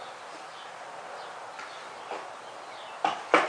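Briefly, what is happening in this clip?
Tools being handled: a few sharp clicks and knocks.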